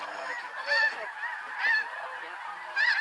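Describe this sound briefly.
A huge flock of snow geese calling all at once, a dense unbroken din of honking.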